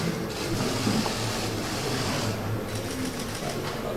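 Many hands thumping on wooden desks in a legislative chamber, a fast, even clatter that sets in suddenly about a second in and holds steady: the customary desk-thumping welcome in an Indian assembly.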